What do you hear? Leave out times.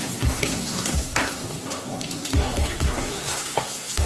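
Chopped garlic and ginger sizzling in hot coconut oil in a nonstick frying pan, stirred with a wooden spatula that scrapes and taps against the pan many times.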